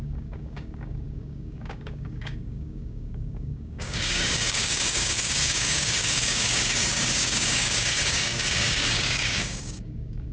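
A hand-held cutting tool fires at a stone obelisk, a loud, steady, spraying hiss with sparks that starts suddenly about three and a half seconds in and fades away about six seconds later. Before it there is a low steady rumble with a few faint clicks.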